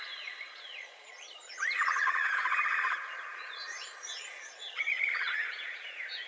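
Birds chirping, with many short chirps and sweeping whistled notes. A rapid pulsed trill comes about one and a half seconds in and lasts over a second, and a shorter one follows about four and a half seconds in.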